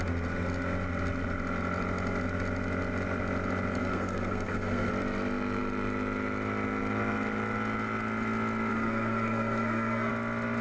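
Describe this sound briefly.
A vintage heavyweight road-racing motorcycle's engine, heard from on board the bike, running at high revs.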